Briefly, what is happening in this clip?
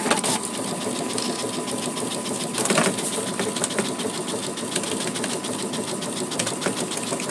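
Desktop printer printing a page: its mechanism runs with a fast, even chatter over a steady whine, with a few sharp clicks from the paper feed.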